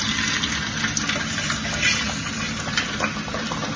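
Thenga vada, discs of coarse rice-and-coconut dough, sizzling as they fry in hot coconut oil over a high flame: a steady hiss with scattered crackles.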